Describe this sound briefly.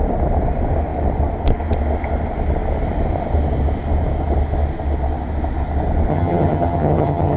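Steady low wind and rolling rumble from a camera travelling along a wet bike lane, with a few sharp clicks and rattles from bumps in the path.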